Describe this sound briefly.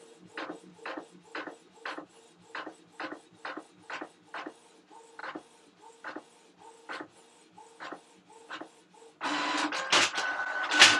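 A printer running a job. It starts with a sudden loud burst.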